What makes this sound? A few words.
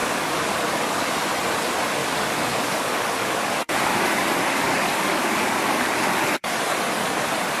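rushing noise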